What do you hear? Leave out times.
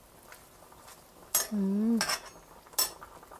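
A metal ladle clinking against the rim of a metal stockpot as bok choy is pushed down into the soup.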